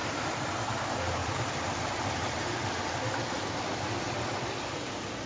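Rushing water of a small rocky stream tumbling over little cascades: a steady hiss of running water.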